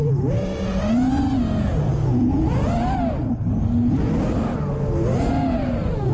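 FPV quadcopter's electric motors and propellers whining, the pitch rising and falling over and over as the throttle is worked through turns and climbs. Heard from the camera on board the drone, with a rushing wind noise underneath.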